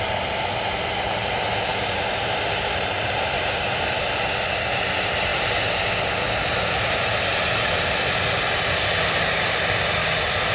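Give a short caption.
A Dassault Falcon 7X's three Pratt & Whitney Canada PW307A turbofans running at low power as the trijet taxis, a steady jet whine with several tones.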